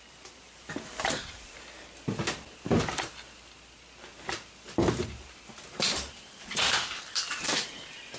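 A dozen or so irregular knocks and clicks in small clusters, the loudest about six and a half seconds in.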